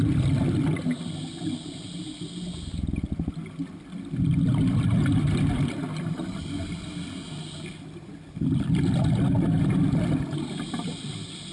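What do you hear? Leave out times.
Scuba diver breathing through a regulator underwater: a short hiss on each inhale.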